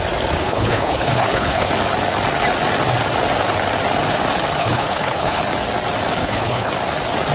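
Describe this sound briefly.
Heavy tropical rain falling steadily, a dense even hiss of a downpour.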